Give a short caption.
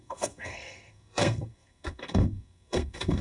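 Handling noises of a white PVC drain fitting and hand tools: scattered faint clicks, a short pencil scratch as the fitting is marked for cutting.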